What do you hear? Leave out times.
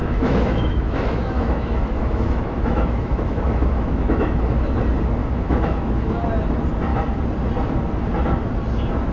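Inside a Sotetsu commuter train running at about 70 km/h: a steady low rumble of wheels on rails, with scattered sharp clicks.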